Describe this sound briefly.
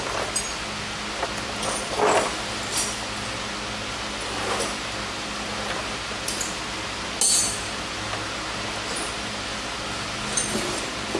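Hand tools clinking and knocking against metal under a car, about a dozen sharp clinks scattered irregularly, as a half-inch drive tool is worked onto the serpentine belt tensioner. A steady low hum runs underneath.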